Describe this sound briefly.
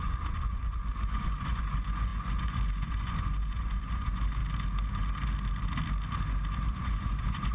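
Kitfox Series 5 light aircraft's engine and propeller running steadily at a constant pitch, heard loud from inside the cockpit.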